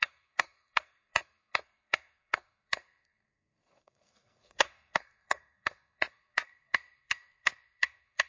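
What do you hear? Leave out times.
A wooden stake being driven into the ground with a wooden baton.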